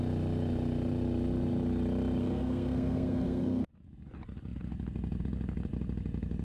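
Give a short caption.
ATV (quad) engine running steadily at riding speed.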